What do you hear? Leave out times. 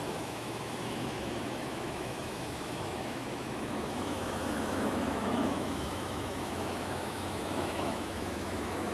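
Karcher HD 6/15-4 Classic electric pressure washer's high-pressure jet spraying water onto a car's tyre and wheel arch, a loud, steady hiss with a low hum underneath.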